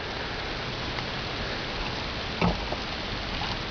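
Steady hiss of background noise, with one short light knock about two and a half seconds in.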